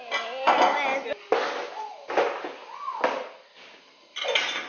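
Dishes clattering in a dish rack as bowls and cups are handled, several knocks and clinks about a second apart.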